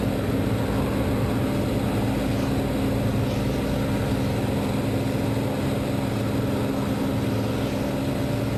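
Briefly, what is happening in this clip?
Hawker Hurricane's Rolls-Royce Merlin V12 running at takeoff power, heard from inside the cockpit as a loud, steady drone through the takeoff roll and climb-out.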